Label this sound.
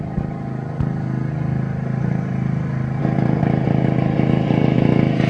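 engine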